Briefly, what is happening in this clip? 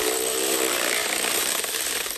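Electric ratchet with a 32 mm socket undoing the oil filter housing lid on a BMW M57 diesel engine.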